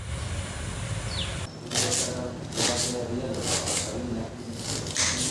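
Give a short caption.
A knife slicing a red onion on a wooden chopping board.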